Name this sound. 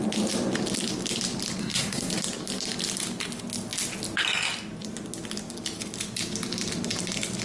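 plastic packaging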